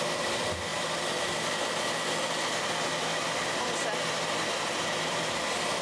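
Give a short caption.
Steady machinery drone in a racing yacht's cabin: the diesel engine running to charge the batteries while the water maker runs, with a constant low hum and a thin steady high tone.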